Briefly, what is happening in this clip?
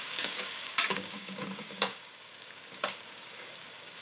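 Chopped tomatoes and green chillies sizzling in hot oil in a metal pot.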